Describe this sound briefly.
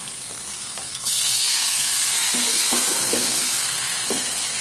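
Aromatics and dried anchovies sizzling in oil in an aluminium wok, stirred with a wooden spatula that scrapes and taps the pan.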